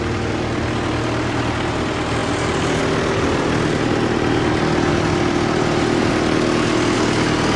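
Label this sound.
wood chipper engine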